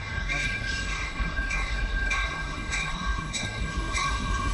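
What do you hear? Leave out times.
Freight train passing.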